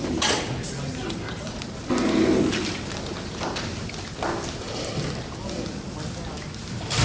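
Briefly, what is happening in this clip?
Murmur of audience members talking among themselves at tables in a large echoing hall, with scattered small knocks.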